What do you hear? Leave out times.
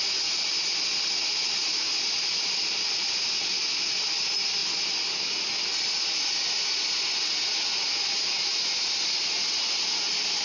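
Sawmill band saw running and ripping lengthwise through a squared mahogany beam: a loud, steady high-pitched noise of the blade in the wood over the machine's hum.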